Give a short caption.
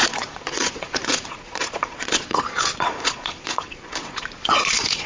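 Crisp roasted pig skin (lechon) being bitten and chewed.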